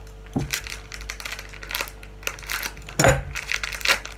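Small plastic wrapper crinkling as a surprise keychain is pulled out of it: a string of irregular crackles, with one sharp loud crackle about three seconds in.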